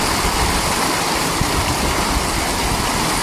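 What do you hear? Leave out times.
Small mountain stream rushing and splashing over rocks, a steady, even rush.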